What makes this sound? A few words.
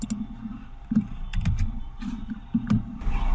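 computer keyboard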